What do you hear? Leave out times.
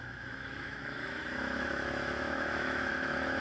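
Onboard engine of an off-road vehicle running on a dirt trail, its pitch rising and falling several times as the throttle is opened and eased.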